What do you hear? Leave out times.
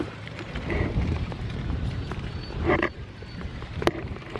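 Goats eating seeds off a wooden tabletop right at the microphone: a dense run of sharp clicks and knocks from lips and teeth on the seeds and boards, with snuffling breaths and low bumps.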